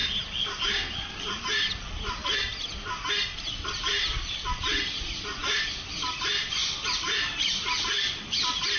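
Poultry calling in short, repeated squawks, about one or two a second, as birds feed on the ground.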